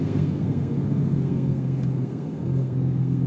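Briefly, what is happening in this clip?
Car engine and road noise heard from inside the cabin while driving.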